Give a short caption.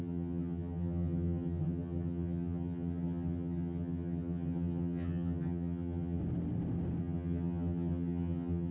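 Cabin drone of a Widerøe Dash 8's turboprop engines and propellers in the climb after take-off, heard from inside the cabin: a steady, loud hum over rushing air.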